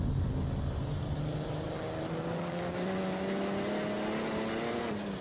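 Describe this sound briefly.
Mercedes OM606 turbo-diesel straight-six in a BMW E28 pulling hard in fourth gear.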